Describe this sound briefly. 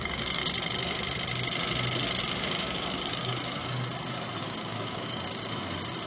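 Model Stirling hot-air engines running: a fast, even mechanical clatter of pistons, connecting rods and flywheel bearings.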